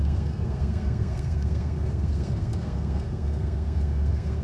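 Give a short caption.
Passenger train running at speed, heard from inside the carriage: a steady, heavy low rumble of wheels on track.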